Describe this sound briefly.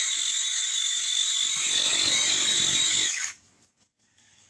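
Seesii PS610 21-volt cordless pole saw running its 6-inch chain with no load.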